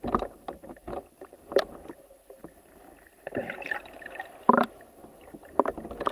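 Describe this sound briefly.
Underwater water noise heard through an action camera's waterproof housing: irregular sloshing and gurgling surges with scattered sharp knocks and clicks.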